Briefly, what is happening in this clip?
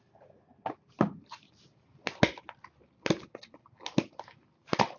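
Hands handling a cardboard trading-card box and its packaging: a string of irregular sharp clicks, taps and rustles as the box is opened and the cards are lifted out.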